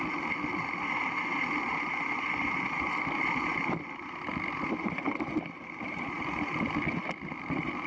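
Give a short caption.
Mountain bike riding over a rough, wet dirt track, heard through a bike-mounted action camera: a steady rumble of tyre and wind noise with frequent small knocks and rattles from the bumps.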